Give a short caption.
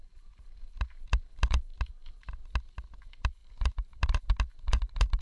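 Mountain bike riding fast downhill over gravel and dirt trail: the tyres crunch and the bike and camera mount rattle over every bump, over a low wind rumble on the microphone. A thin high tone runs through much of the ride.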